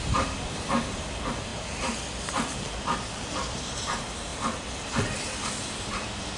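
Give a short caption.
Steam locomotive at work.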